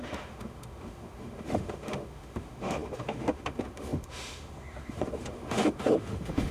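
Plastic wiring-harness connectors and cables being handled and plugged in behind a car radio: scattered small clicks and rustles, with a few louder clacks about five and a half seconds in.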